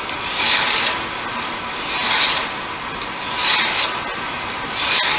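A hand file rasping across the long edge of a steel card scraper in four strokes, about one and a half seconds apart. This is jointing the edge: filing it flat to take off the crown and the work-hardened steel so that a fresh burr can be turned.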